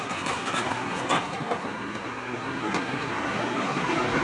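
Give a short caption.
Fire apparatus diesel engines running steadily at high idle, as they do when pumping or powering an aerial ladder.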